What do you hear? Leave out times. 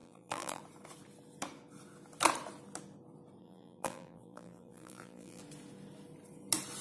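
A plastic drill-bit case being opened and handled, with high-speed steel twist drill bits clicking and scraping against their plastic holder: a scattered series of sharp clicks and taps.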